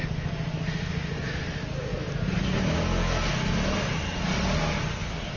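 A motor vehicle passing on the street: its engine and tyre noise swell to a peak about three seconds in, then fade, over a steady low street rumble.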